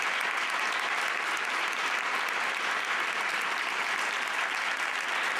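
Large audience applauding: many hands clapping in a steady, dense patter.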